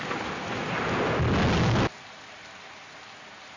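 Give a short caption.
Thunder in a heavy rainstorm.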